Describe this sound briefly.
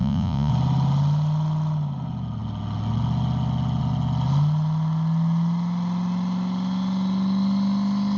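Twin-turbo Coyote 5.0 V8 Mustang held at steady revs on the line.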